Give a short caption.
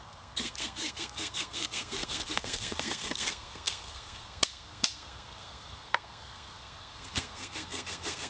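A small hand saw cutting through a fallen deadwood branch in quick back-and-forth strokes, in several bouts with short pauses between cuts.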